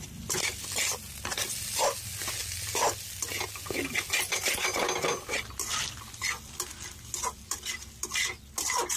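A spoon stirring and scraping a frying vegetable-and-potato mixture around a kadhai to mix in the spices. There are irregular scrapes and clinks against the pan, several a second, over a steady sizzle.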